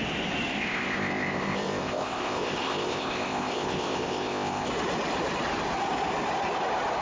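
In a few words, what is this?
train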